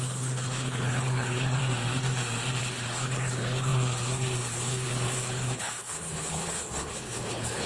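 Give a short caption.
Tuned turbocharged diesel engine of a Fendt 930 farm-stock pulling tractor running flat out under load as it drags the weight sled, a loud steady drone.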